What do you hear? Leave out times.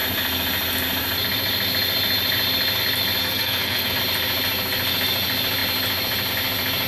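Machine tool running steadily while cutting metal into chips, with a cutting hiss over the motor hum.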